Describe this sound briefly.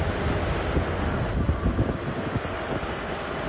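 Heavy diesel road-building machinery running close by on a gravel roadbed: a steady, loud mechanical din.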